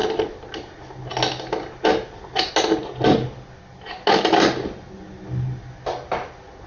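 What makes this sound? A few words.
hand handling parts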